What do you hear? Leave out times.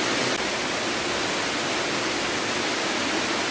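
Steady rain falling on trees and leafy undergrowth, an even hiss.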